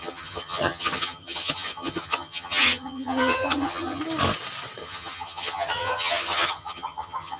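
Chickens clucking: short runs of rising calls about three seconds in and again near six seconds, over scattered knocks and rustles.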